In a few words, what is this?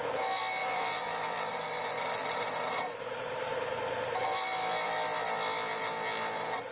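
disc sander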